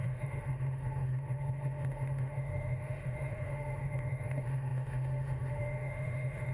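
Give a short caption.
Wake boat's inboard engine running at a steady idle, heard from the stern as a constant low drone.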